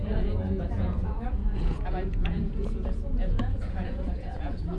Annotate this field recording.
tiny sushi bar Musashi, ambience at lunch time, (PCM D50, OKM2 binaural)